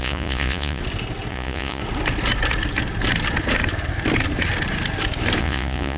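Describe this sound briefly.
Motorcycle engine running while riding a rough dirt trail, with frequent knocks and rattles as the bike goes over bumps.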